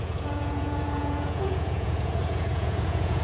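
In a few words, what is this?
diesel train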